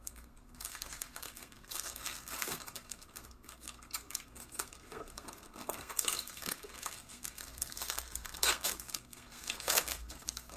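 Foil wrappers of Pokémon trading card booster packs crinkling and tearing as they are opened, in irregular bursts.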